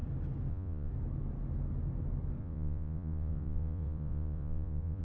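2016 Ford Mustang EcoBoost's 2.3-litre turbocharged four-cylinder cruising steadily in fourth gear, heard inside the cabin as a steady low engine drone with tyre and road noise.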